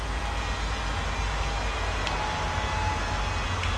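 Steady outdoor background noise: a low rumble with a light hiss, with no distinct events.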